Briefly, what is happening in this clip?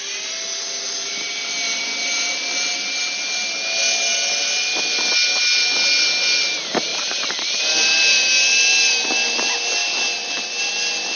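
Angle grinder with an abrasive disc running steadily with a high whine and a rasping hiss as it grinds the teeth of a truck differential's spiral bevel pinion.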